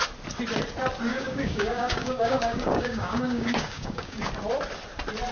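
Quick footsteps of a runner climbing concrete tower stairs, a series of sharp footfalls at about one to two a second, with voices in the background.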